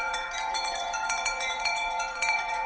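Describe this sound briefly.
Wind chimes ringing, with frequent overlapping strikes over long ringing tones.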